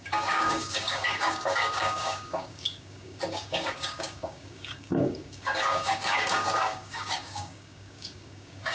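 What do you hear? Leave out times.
Silicone pastry brush dabbing and sweeping melted fat over a stainless steel baking pan, in several bursts of strokes. A few dull knocks of the metal pan stand out.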